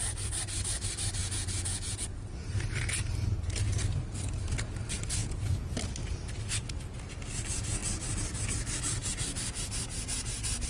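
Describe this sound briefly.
Wet 600-grit sandpaper rubbed by hand over a cured gel-coat filler patch on a fiberglass tub, in quick, light back-and-forth strokes. This is the fine sanding that takes out the 400-grit scratches.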